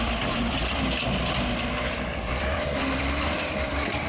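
Dump truck's engine running under load with a steady low rumble while the stuck truck is worked out of mud, with scattered clicks and crunches.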